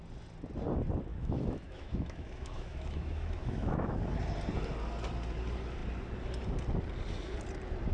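Wind buffeting the microphone of a camera on a moving bicycle: a low, gusty noise that swells and drops irregularly, loudest near the end.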